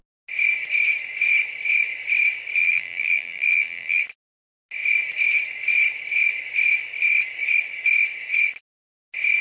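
Cricket chirping, a high-pitched steady pulse about three times a second, cutting out completely twice for about half a second.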